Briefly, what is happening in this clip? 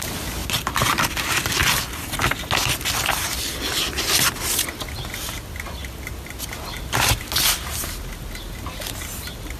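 Glossy paper magazine pages being turned and handled by hand: faint rustles and swishes of paper, with small sharp clicks and taps at irregular moments.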